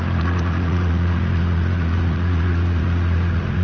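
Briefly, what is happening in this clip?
ATV engine running under way, its pitch rising and falling several times as the machine speeds up and slows, and holding steady in between, over a steady hiss.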